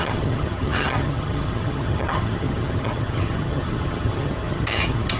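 Two short puffs of breath blowing out candles, then the small clicks and clacks of alligator clips and wire leads being handled, over a steady low hum.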